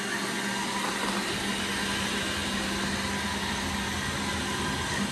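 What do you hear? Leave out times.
Dreame F9 robot vacuum cleaner running.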